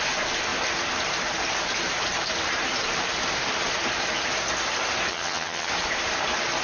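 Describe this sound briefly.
Steady rain falling, with individual drops ticking sharply here and there.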